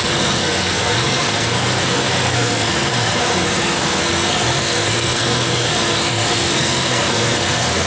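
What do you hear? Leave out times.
CNC milling machine spindle running a small ball end mill through aluminum.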